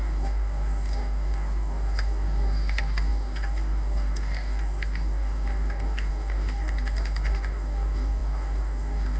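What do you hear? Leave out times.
Computer keyboard keys clicking in scattered runs as an address is typed, over a loud steady low electrical hum.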